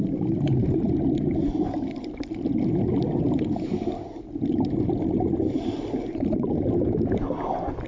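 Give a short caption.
Muffled water movement heard from underwater in shallow surf.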